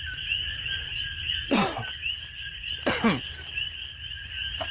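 A steady night chorus of frogs and insects, many short chirps overlapping, with two short loud vocal sounds from a person, like coughs, about a second and a half apart near the middle.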